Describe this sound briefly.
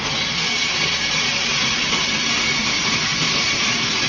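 Band saw cutting through a corrugated cellulose evaporative-cooler pad, a steady high hiss.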